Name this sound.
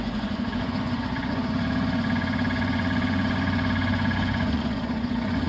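motorcycle engine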